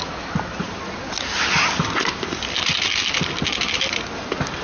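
Plastic food container being handled and set down on concrete: scattered clicks, then a quick run of rattling plastic clicks and rustling.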